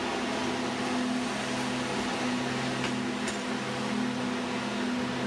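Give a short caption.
Diesel engine of a Matisa track maintenance machine running with a steady low drone as it passes at close range, with a few sharp clicks at irregular intervals.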